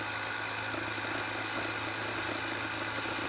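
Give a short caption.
Modified Predator 212cc single-cylinder go-kart engine (governor removed, Mikuni carburettor) pulling hard on a top-speed run.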